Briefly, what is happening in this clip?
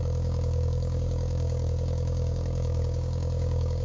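Audi A4 B6 1.8T's turbocharged four-cylinder engine heard at the exhaust, on its current Magnaflow exhaust.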